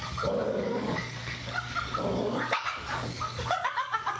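Barking and growling, with a person starting to chuckle near the end.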